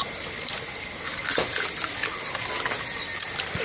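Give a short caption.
Close-up mouth noises of a person eating chicken and rice by hand: scattered wet clicks and lip smacks while chewing.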